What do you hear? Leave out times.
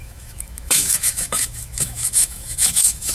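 Kitchen knife cutting and peeling a red onion over a plastic chopping board.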